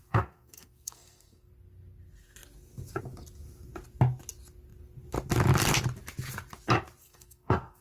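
Tarot cards and deck boxes being handled on a table: a few sharp taps as things are picked up and set down, and a longer rustle of cards about five and a half seconds in. A faint steady hum sits underneath.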